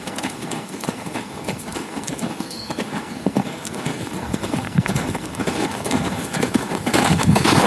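Hoofbeats of a pony cantering loose on a dirt arena. They are faint while she is across the arena and grow loud as she passes close near the end.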